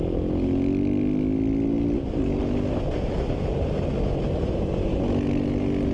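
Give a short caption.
KTM 690 SMC R's single-cylinder engine through an aftermarket Wings exhaust under hard track riding: its note climbs in pitch several times as it accelerates and breaks off at the gear changes, over a constant rush of wind noise.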